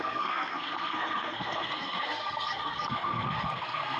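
Liquid poured in a steady stream from a plastic bucket into a sprayer tank, splashing as it fills.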